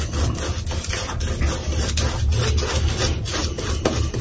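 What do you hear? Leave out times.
Simpson Chubby 1 super badger shaving brush working lather over the face and neck: faint, quick rubbing strokes of bristles on lathered skin.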